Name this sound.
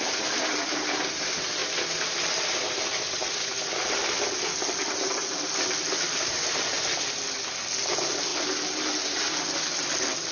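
vacuum cleaner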